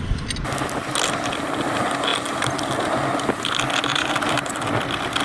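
Rapid mechanical clicking, starting about half a second in and going on steadily, as an Erector pipe joint is fastened in place at an assist-grip mount.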